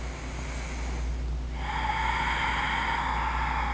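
A person's long breath out, starting a little before halfway through and lasting about two and a half seconds, over a faint low room hum.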